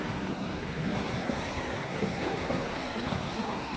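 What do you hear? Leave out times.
Water spilling over a low concrete weir in an irrigation canal and splashing into the pool below: a steady rushing of falling water.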